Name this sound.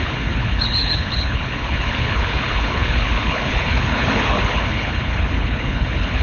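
ocean waves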